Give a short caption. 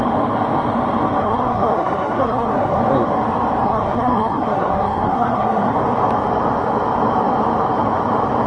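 Homemade burner stove running at full power with a steady, even rushing noise of flame.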